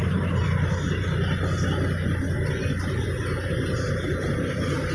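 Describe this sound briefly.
Caterpillar C13 diesel engine of a Kenworth T800 dump truck idling steadily, a constant low hum heard from inside the cab.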